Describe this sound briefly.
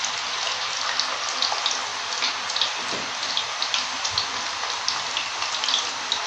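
Thin raw potato slices deep-frying in hot oil: a steady sizzle with a dense patter of small crackling pops.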